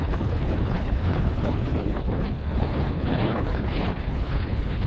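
Wind rushing over the microphone of a camera on a moving motorcycle, a loud steady buffeting, with the motorcycle's engine running underneath.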